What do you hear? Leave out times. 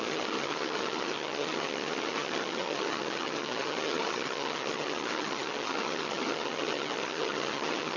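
Steady, even rushing noise with no break or change.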